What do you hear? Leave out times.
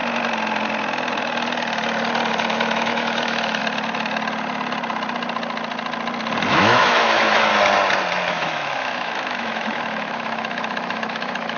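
1979 Evinrude 35 hp two-stroke outboard motor, cowling off, running steadily at idle while it warms up in a test tank.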